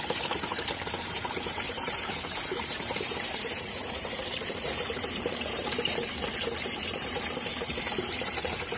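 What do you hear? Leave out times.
Water pouring in a steady stream from a homemade fountain of cut plastic containers, splashing into the container below.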